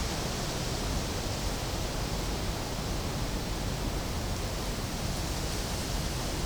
berlin wall of sound-s.e. of the eiskeller. j.dickens160909
Berlin, Germany